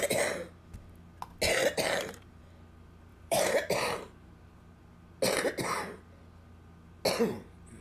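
A woman coughing in a fit: five loud bouts about two seconds apart, each a double cough, some of them into her hand.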